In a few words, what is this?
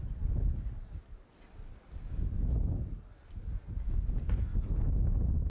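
wind noise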